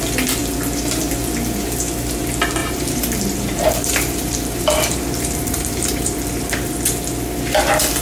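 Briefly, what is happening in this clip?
Bacon sizzling in a frying pan, a steady high hiss, with a few sharp clicks of metal tongs and a spatula against the pan as the strips are turned and lifted out.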